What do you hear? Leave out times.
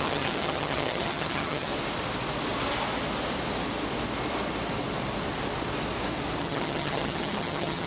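Steady jet-turbine noise on an airport apron: a constant low rumble with a high, unchanging whine over it.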